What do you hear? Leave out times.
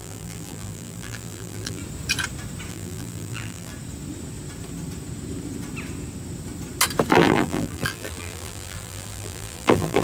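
Hard plastic knocks and rattles as a plastic glove box is handled and pressed into the plastic dash of a Honda Pioneer 500.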